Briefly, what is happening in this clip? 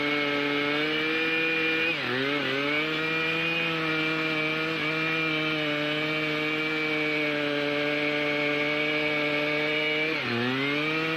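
Stihl MS 881 two-stroke chainsaw running at high revs while cutting wood.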